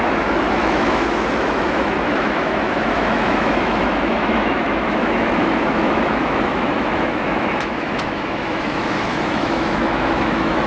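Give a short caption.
Airbus A380-841's four Rolls-Royce Trent 970 turbofans running at low power, a loud, steady jet engine noise with a low hum, holding even throughout.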